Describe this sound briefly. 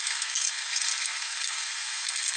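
Light, scattered clicks and taps of small parts being handled: a steel ball bearing, a small metal square and a wooden block picked up, held and set down on a cutting mat, over a faint hiss.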